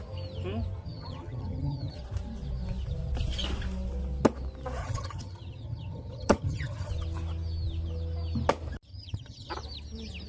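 Chickens clucking and chirping in a farmyard, over a steady low hum. Three sharp knocks stand out above them, spaced about two seconds apart.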